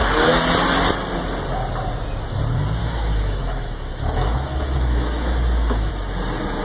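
Engines of police patrol SUVs running with a low, steady rumble as the vehicles pull out.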